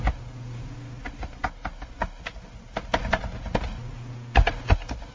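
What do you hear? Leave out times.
Computer keyboard typing in irregular bursts.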